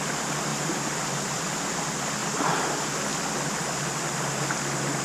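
Steady rushing of a creek's flowing water, with a brief soft handling sound about two seconds in.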